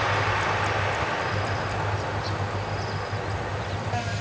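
Airbus A330 jet engines dying away as the airliner rolls out down the runway after touchdown, a fading rush of noise over a steady low hum. A few faint high chirps sound now and then.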